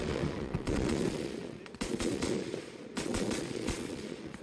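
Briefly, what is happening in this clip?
Fireworks display going off: aerial shells and rockets bursting in a rapid, unbroken string of bangs and crackles.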